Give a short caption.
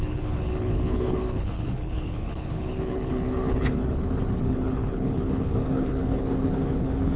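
Motorcycle engine running at cruising speed under heavy wind and road rumble, picked up by a mic clipped inside the rider's helmet.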